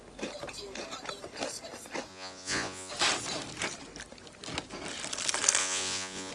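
Crunchy bites and chewing of a crisp fried corn dog with a cubed coating, in irregular crunches, with the brown paper bag it is held in rustling now and then.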